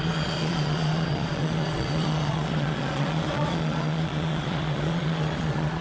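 Steady low hum under a constant wash of crowd noise and indistinct voices, with no single event standing out.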